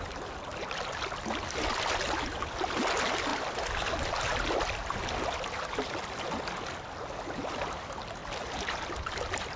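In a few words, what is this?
aquarium water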